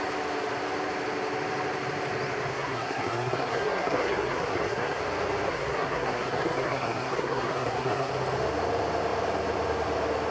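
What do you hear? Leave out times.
Ski boat's engine running steadily under way while towing a water skier, with wind and rushing water from the wake.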